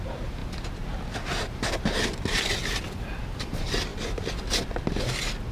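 Wet, icy avalanche snow being scraped and dug away by hand, an irregular run of short scrapes and crunches with a few sharp knocks, about two seconds in and again about five seconds in.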